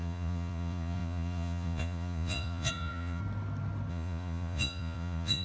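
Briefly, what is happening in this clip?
Steel spoon stirring tomato masala in a stainless steel pot, clinking and ringing against the pot's sides at irregular moments, over a steady low hum.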